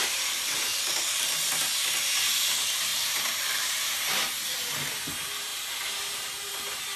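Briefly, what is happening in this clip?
N scale SW9 model diesel locomotive running on its track: a steady high whirring of its small electric motor and gears, with a faint wavering whine and a few clicks.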